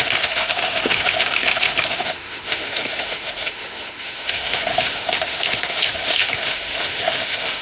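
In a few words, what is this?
shaking food container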